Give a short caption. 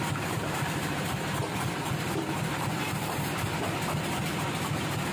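Sawmill engine running steadily with a fast, even pulse.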